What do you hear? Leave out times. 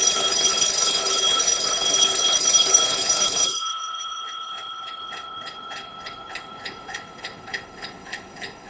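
Antique German Junghans mechanical alarm clock from the 1920s–30s: rapid ticking.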